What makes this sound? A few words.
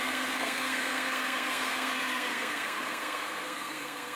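pipe threading machine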